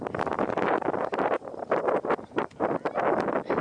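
Gusty wind buffeting the microphone, a loud, uneven rushing that surges and drops irregularly.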